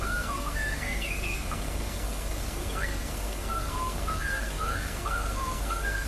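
A bird singing faintly: a run of short whistled notes, some gliding up or down in pitch, over a steady low hum.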